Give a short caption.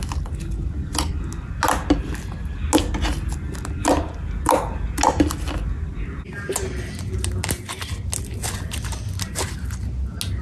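Glossy slime being poked and kneaded by fingers, making irregular sharp clicks and pops.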